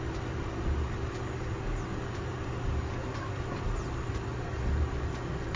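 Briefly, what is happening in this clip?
A pan of water simmering on an electric hot plate, with hot dogs in it: a steady hiss and bubbling.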